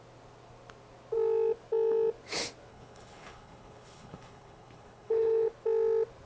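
Telephone ringback tone from a call ringing out: two British-style double rings, each a pair of short low beeps, about four seconds apart. A brief burst of noise comes just after the first double ring.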